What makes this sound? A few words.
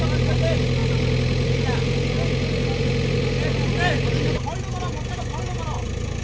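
backhoe loader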